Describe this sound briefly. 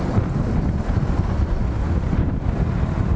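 Motorcycle on the move, its engine and road rumble mostly covered by steady wind buffeting on the microphone.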